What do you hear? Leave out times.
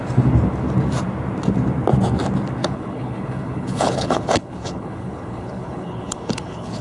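Distant fireworks display.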